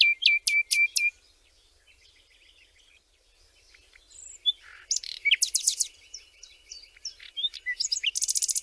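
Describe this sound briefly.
Birdsong: several different birds chirping and singing in turn.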